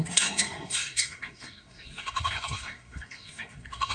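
A goat bleats once, briefly, a little past the middle, while hand shears snip several times through long goat hair in the first second or so.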